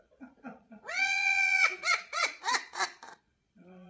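Amazon parrot mimicking human laughter: a long, loud drawn-out cry, then a quick run of about five short 'ha' notes.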